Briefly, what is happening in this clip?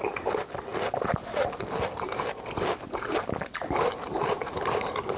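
Close-miked wet, crunching bites into the juicy red flesh of a yellow-rinded watermelon, with chewing clicks in between. Four longer, louder bites stand out, spread through the stretch.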